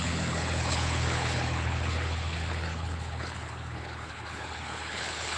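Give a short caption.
A motor vehicle's engine runs close by with a low hum.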